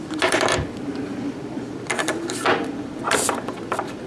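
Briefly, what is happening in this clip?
Felt-tip marker drawing on paper.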